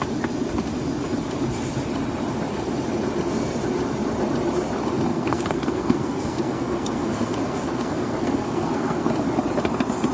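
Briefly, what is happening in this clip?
Miniature 7¼-inch gauge steam locomotive running along the track, its wheels rumbling on the rails with irregular clicks over the rail joints, heard from close to the wheels.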